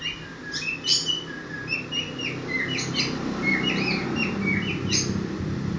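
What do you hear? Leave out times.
Cockatiels chirping: many short, quick chirps, one after another and overlapping, throughout.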